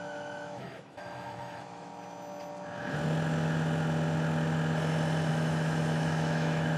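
Tormach 8L CNC lathe running with a steady machine whine while tapping a small brass part, with a brief dip about half a second in. About two and a half seconds in it turns louder, a strong steady hum over the hiss of coolant spray, as the brass part is cut off with the parting tool.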